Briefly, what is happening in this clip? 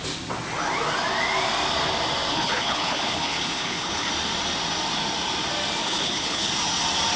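Yama Seiki BM-850 vertical machining center working its automatic tool changer.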